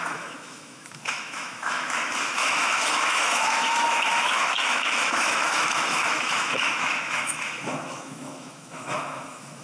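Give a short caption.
Audience applauding.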